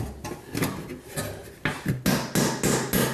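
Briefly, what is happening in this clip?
Repeated knocks and metallic clatter of sheet-metal heating duct parts being handled and fitted into the floor opening.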